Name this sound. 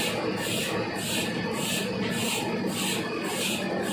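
voices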